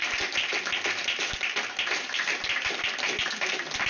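Small audience applauding, many hands clapping at once with individual claps audible.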